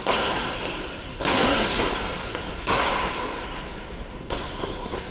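Badminton rackets striking a shuttlecock during a doubles rally: about five sharp hits, roughly one every second or so, each echoing in a large hall.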